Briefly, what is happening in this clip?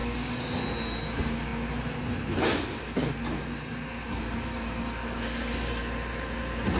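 MAN TGM 26.340 truck's diesel engine running at raised revs to drive the side-loader arm's hydraulics as the arm grips and lifts a recycling bin.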